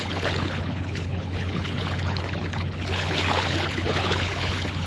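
Steady low hum of a boat's engine running, over an even rushing of wind and water.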